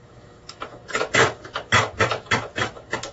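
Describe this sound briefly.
Small Phillips screwdriver driving little screws into an RC plane's nose-gear mount.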